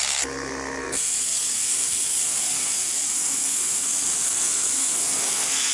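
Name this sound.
hammer drill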